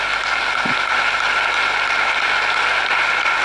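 Audience applause: many people clapping steadily, fainter than the lecturer's voice.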